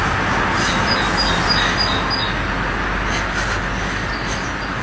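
Steady outdoor background noise with small birds chirping now and then, high and brief.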